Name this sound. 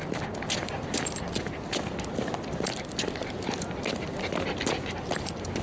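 dog paws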